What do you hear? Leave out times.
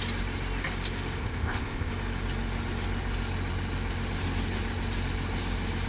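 Diesel engine of a Demag HC 130 crane running steadily with a low drone.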